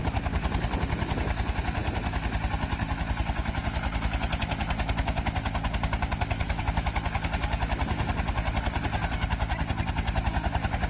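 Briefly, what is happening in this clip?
A Bell UH-1 Huey helicopter running on the ground, its two-bladed main rotor turning. The blades make a steady, rapid thumping over the turbine's steady drone.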